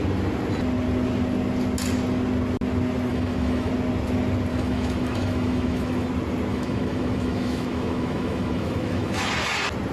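Steady mechanical hum of commercial kitchen machinery, like a fan or refrigeration unit, with a low drone. A single sharp click comes about two seconds in, and a short louder burst of noise near the end.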